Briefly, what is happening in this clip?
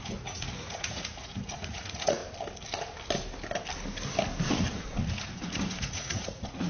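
Dogs eating dry kibble from metal bowls: a continuous, irregular crunching and chewing, with pellets clicking and rattling against the metal.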